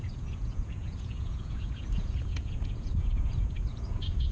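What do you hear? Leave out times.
Small birds chirping in many quick, short calls, over a steady low rumble.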